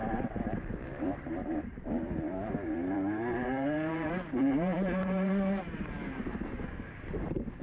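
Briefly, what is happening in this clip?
Dirt bike engine under race load, revving up and down over and over: its pitch climbs in several sweeps and drops off between them.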